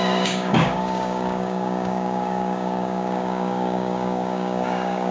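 Steady electrical hum with many overtones from a running vacuum-tube color television and its test setup, broken by two sharp clicks just under half a second in.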